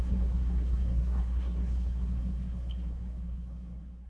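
Room tone with no speech: a steady low hum under a faint hiss, fading down toward the end.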